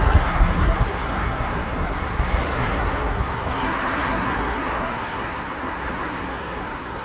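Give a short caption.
Outdoor street ambience.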